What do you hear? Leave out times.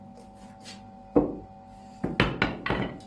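Blacksmith's hammer striking metal on a steel anvil: one blow.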